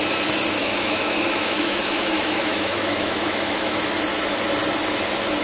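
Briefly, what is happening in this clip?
Electric dog grooming clippers running with a steady buzzing hum as they cut through the coat.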